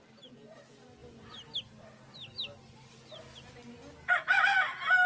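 A chick peeping in short, high, falling notes, then, about four seconds in, a loud rooster crow lasting over a second that falls in pitch at its end.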